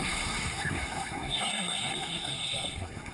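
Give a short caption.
A scuba diver breathing through a regulator underwater.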